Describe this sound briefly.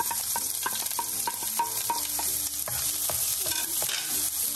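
Chopped onion and garlic sizzling in hot oil in a wok, stirred with a wooden spatula that scrapes and taps against the pan again and again.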